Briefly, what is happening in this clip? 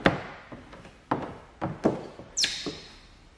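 Plastic squeegee working wet paint protection film onto a pickup truck's hood.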